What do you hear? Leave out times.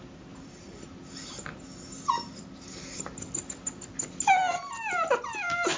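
Miniature dachshunds whining at a closed door, wanting to follow their owner out. High, thin squeaky whimpers come first.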